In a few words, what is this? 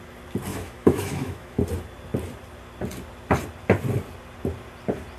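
knocking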